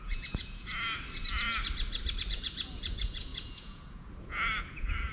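Wild birds calling: short harsh calls about a second in and again near the end, with a quick run of short high notes between them.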